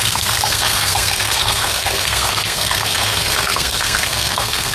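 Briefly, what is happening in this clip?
Spanish mackerel (ikan tenggiri) slices deep-frying in hot oil in a wok, a dense, steady crackle and sizzle.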